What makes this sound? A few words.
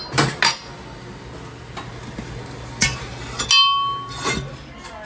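tire tools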